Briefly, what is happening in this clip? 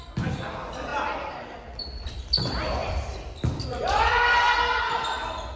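Volleyball rally in a reverberant gym: sharp slaps of the ball being bumped, set and hit, shoes squeaking on the wooden floor, and players calling out.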